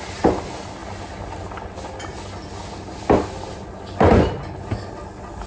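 Kitchen clatter: a few sharp knocks and clanks of kitchenware being handled. The loudest is a double clank about four seconds in.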